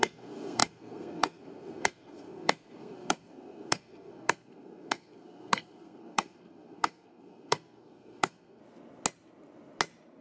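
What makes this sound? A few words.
hammer on anvil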